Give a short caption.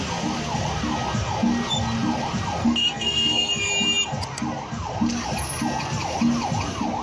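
Several vehicle sirens wailing and yelping at once, their pitches sweeping rapidly up and down over one another.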